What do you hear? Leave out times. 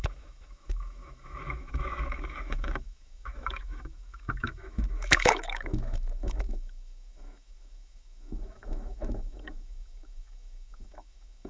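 Water sloshing and rumbling against a submerged camera housing as the camera is moved about under water.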